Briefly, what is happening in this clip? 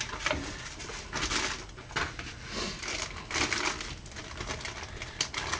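Clear plastic packaging bag and a paper leaflet crinkling and rustling as hands handle them, in irregular bursts.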